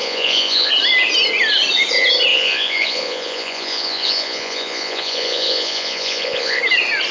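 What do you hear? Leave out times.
Songbirds singing in repeated bouts of quick chirping notes over a steady, high insect trill that runs without a break.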